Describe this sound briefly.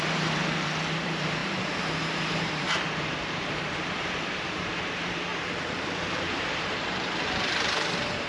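Street traffic heard from a moving bicycle.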